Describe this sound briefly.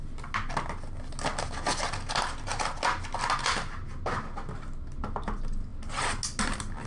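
Trading-card boxes and their plastic wrapping being handled.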